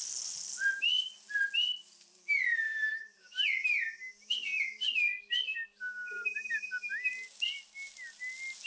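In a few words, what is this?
whistling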